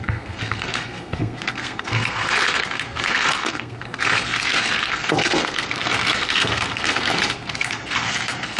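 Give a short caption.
Pizza dough being rolled out with a glass bottle over parchment paper on a stone counter: irregular crinkling and rustling of the paper, with clicks and knocks of the glass bottle.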